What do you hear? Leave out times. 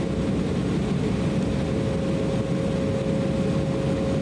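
Cabin noise inside an Embraer E190 airliner as it taxis: its GE CF34-10E turbofan engines running at low taxi power, a steady rumble with one steady hum over it.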